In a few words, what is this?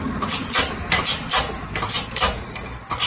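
clicking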